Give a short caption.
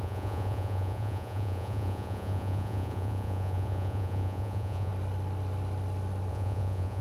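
Cessna 172's piston engine and propeller running steadily, heard inside the cabin.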